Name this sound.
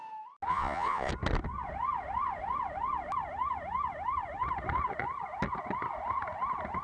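siren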